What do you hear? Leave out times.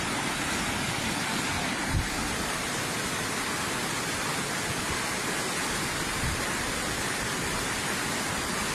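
River water rushing, a steady, even roar of flowing water.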